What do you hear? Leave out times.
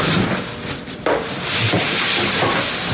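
Handling noise of a cardboard box and a large padded fabric carry bag being pulled out of it: irregular knocks, rustles and scrapes of cardboard and nylon.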